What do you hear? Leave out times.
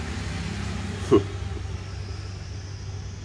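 A steady low mechanical hum.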